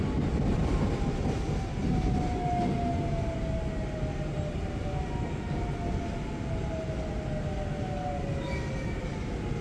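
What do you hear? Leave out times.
Subway car's GEC Alstom GTO VVVF inverter drive whining in several falling tones under the rumble of the car on the track, as the train brakes and slows into a station.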